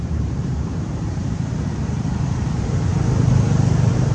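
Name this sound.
background noise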